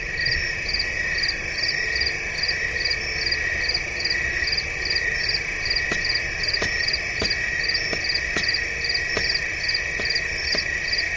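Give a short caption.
Night ambience of frogs and insects calling in steady, evenly repeating pulses, with faint scattered clicks.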